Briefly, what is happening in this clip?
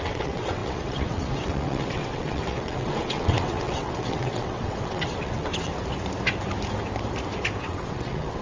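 Light rain: scattered single drops ticking irregularly over a faint steady hiss.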